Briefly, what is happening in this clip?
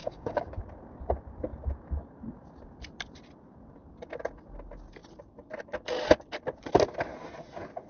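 Plastic drive-cover shroud of a Bowflex VeloCore exercise bike being handled and pressed back into place. It gives scattered clicks, knocks and small clinks.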